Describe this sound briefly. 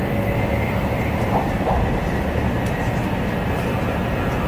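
Interior running noise of a Taiwan High Speed Rail 700T electric trainset travelling at speed: a steady rumble of wheels and running gear with a thin, steady high whine.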